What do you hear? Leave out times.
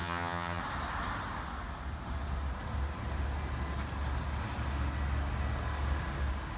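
Street traffic.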